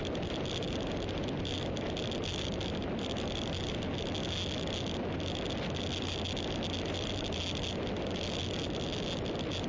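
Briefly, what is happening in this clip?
Steady road and wind noise from a vehicle travelling along a paved road, with a low, even hum underneath and a constant high hiss, unchanging throughout.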